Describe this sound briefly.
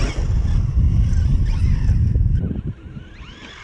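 Traxxas Hoss 4x4 VXL RC monster truck's brushless electric motor whining, rising and falling in pitch as it is throttled on and off across dirt, over heavy wind buffeting the microphone.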